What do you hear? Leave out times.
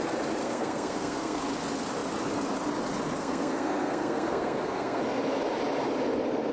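Runaway Mine Train roller coaster cars rolling on the steel track: a loud, steady rumble of wheels on rail.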